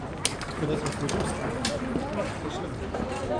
am Marktplatz räumen Händler ihre Stände zusammen und verladen sie auf Transporter und LKWs | on the marketplace traders remove their stalls and load them on trucks and vans
Deutschland, European Union, 18 June 2013, 18:15